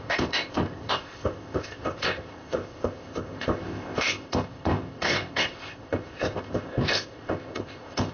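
Chinese cleaver chopping cooked chicken on a round wooden chopping block: a rapid, uneven run of sharp chops, about two or three a second, each a hard knock of the blade into the wood.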